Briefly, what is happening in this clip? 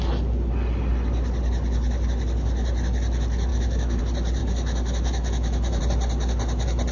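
Caran d'Ache Luminance coloured pencil scratching across paper as colour swatches are shaded in, a steady scratchy drawing sound over a constant low hum.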